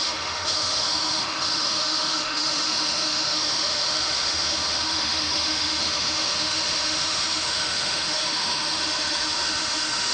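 Steady droning soundtrack of held tones over a continuous hiss, the hiss growing brighter over the last few seconds.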